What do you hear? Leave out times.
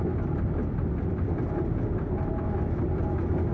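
Cab of an SNCF BB 67400-series diesel locomotive (BB 67580) running light: a steady diesel engine drone with a low hum and several steady tones, over the wheels running on the rails.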